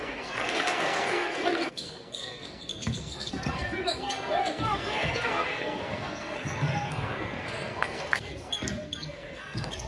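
Live court sound of a basketball game in a gym: the ball bouncing on the hardwood, short squeaks and voices from players and crowd. The sound changes abruptly a little under two seconds in.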